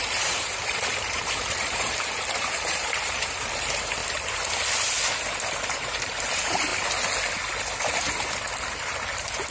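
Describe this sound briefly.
A dense shoal of tilapia splashing at the pond surface in a feeding frenzy.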